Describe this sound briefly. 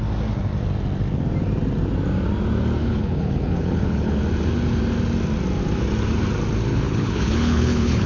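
Enduro motorcycle engine running while riding, its pitch rising and falling again and again with the throttle.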